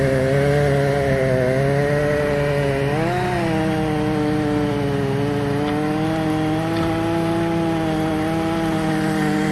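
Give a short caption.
Ditch Witch SK3000 stand-on track loader running under load as it handles a large log, its engine holding a steady hum.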